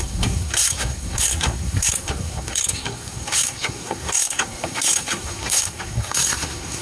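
Ratchet wrench worked back and forth, tightening a bolt: a short rattle of pawl clicks on each return swing, about one every 0.7 seconds, stopping about six and a half seconds in.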